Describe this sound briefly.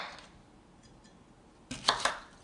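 Kitchen knife slicing a small cucumber on a wooden cutting board.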